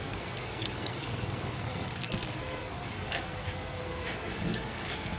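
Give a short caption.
Cairn terriers wrestling and rolling on grass: faint scattered clicks and light jingles.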